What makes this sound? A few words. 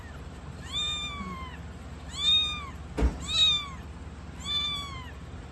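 kitten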